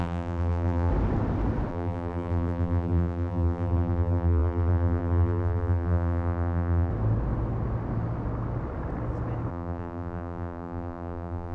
Berlin: Vermessungspunkt Friedel- / Pflügerstraße - Klangvermessung Kreuzkölln ::: 24.12.2011 ::: 14:58